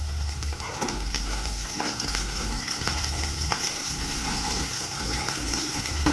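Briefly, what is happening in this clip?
Mixed vegetables sizzling as they stir-fry in a kadai, with a steel spoon scraping and clicking against the pan as they are stirred.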